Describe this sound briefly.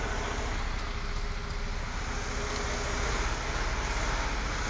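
Semi truck's diesel engine running, heard from inside the cab as the truck rolls out across the yard: a steady low rumble.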